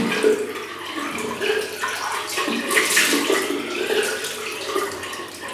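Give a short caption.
A face being wiped with a wet face cloth: irregular swishing, rubbing and splashing sounds close to the microphone.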